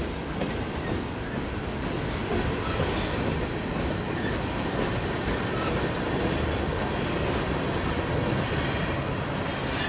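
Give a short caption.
Freight train cars rolling past on the rails: a steady rumble of steel wheels with a clickety-clack as the trucks cross rail joints.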